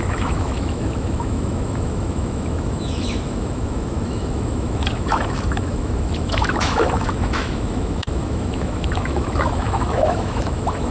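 Small paddled boat coming up to a wooden dock: water sounds with a few scattered short knocks and splashes, and no motor.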